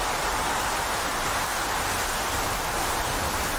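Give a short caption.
Hurricane wind and driving rain.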